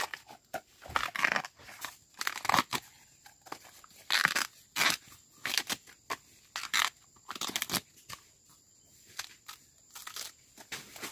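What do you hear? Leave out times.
Irregular bursts of rustling and tearing of plant material, with a few sharp clicks, over a faint steady high-pitched tone.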